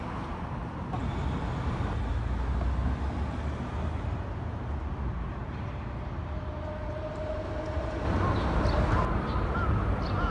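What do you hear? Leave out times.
Outdoor city ambience: a steady low rumble of traffic.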